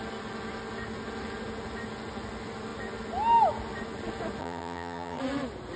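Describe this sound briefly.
Small quadcopter drone in flight.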